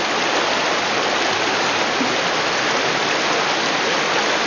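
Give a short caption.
Fast, shallow river rushing over rocks: a steady whitewater rush.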